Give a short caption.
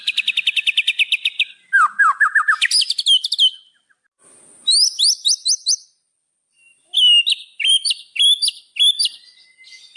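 White-rumped shama singing a string of short, varied phrases separated by brief pauses: clear whistles, fast trills, rapid repeated notes and a few sharply rising glides.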